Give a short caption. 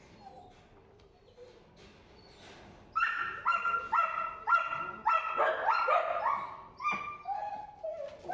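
Dogs barking in quick, high-pitched yips.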